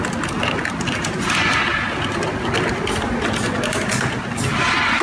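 Small irregular plastic clicks and handling noises as a circuit board and its housing are fitted into a split air conditioner's indoor unit, with a sharper click near the end.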